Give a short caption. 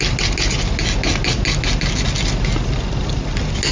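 Metal palette knife mixing paint on a palette: faint scraping with a run of quick clicks and taps.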